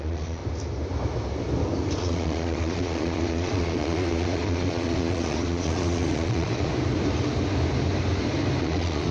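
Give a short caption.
Berlin U-Bahn small-profile train on the U2 line running past close by on the track.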